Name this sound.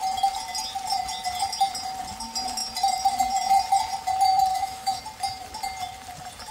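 animal bells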